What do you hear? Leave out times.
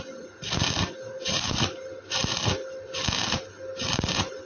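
Stick-welding arc from an Ingco 130 A inverter welder set at 120 A, burning a 2 mm electrode on a steel plate.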